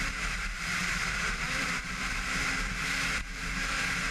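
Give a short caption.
Arctic Cat XF 8000 snowmobile's 800 cc two-stroke twin running hard at speed, with a steady rush of wind over it. The engine pitch dips and climbs back several times as the throttle is eased and reopened.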